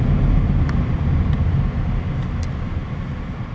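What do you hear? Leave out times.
Low road and engine rumble of a moving car heard from inside the cabin, fading steadily as the car slows.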